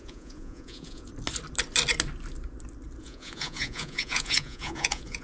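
Knife sawing and scraping along a channel catfish's rib cage and backbone on a plastic cutting board, in irregular strokes that come in a cluster about one and a half seconds in and again from about three and a half to four and a half seconds in.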